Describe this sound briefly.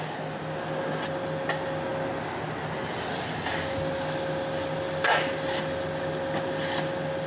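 A steady mechanical hum with two unchanging pitches, broken by scattered short clicks and knocks, a few of them sharp and loud.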